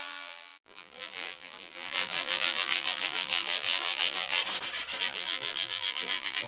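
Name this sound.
sanding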